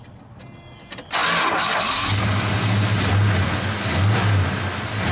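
The warm 440 Super Commando V8 of a 1970 Plymouth Superbird starting. It catches suddenly about a second in, flares up, then settles within a second into a steady, pulsing idle.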